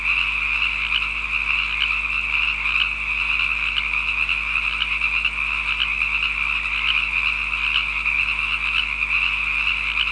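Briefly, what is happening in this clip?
Steady night chorus of frogs.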